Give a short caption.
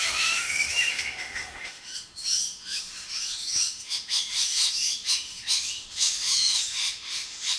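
A flock of birds feeding in a flowering eucalyptus, keeping up a dense chatter of high chirps and squawks.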